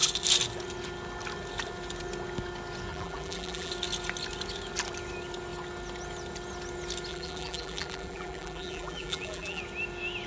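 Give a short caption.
A steady hum with overtones, and over it a few short noise bursts.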